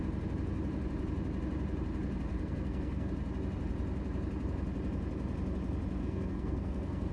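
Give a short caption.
Jeep Wrangler YJ engine running steadily while its electric winch pulls it up a sand mound.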